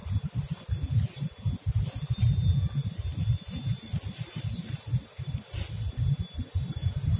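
Riverside ambience: a steady high-pitched insect drone over a low, fluctuating rumble, with a few faint clicks.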